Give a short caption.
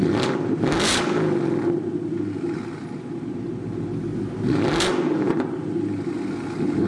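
2016 Ford Mustang GT's 5.0 V8 running through a resonator-delete H-pipe exhaust, idling with several short revs. The owner hears a slight exhaust leak, which he puts down to the slip-on clamps at the H-pipe joints.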